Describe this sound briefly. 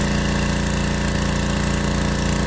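Pressure washer running steadily, its motor humming under the hiss of the high-pressure water jet spraying a car's body.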